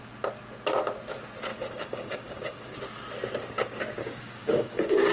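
Hard 3D-printed plastic parts of a wheel-and-spring suspension assembly clicking and rubbing as they are pressed into place against a printed garbage can's base. One sharp click comes about a second in, then lighter scattered ticks, and a cluster of louder rubbing and knocking near the end.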